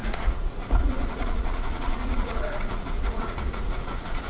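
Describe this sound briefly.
Pencil shading on sketchbook paper: faint, uneven scratching strokes of the lead on the page.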